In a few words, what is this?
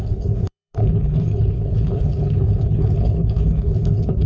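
bicycle tyres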